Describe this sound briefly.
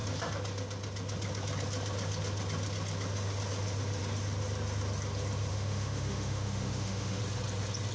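EC312 electric vegetable chopper running with a strong, steady low hum while slicing lemongrass and galangal.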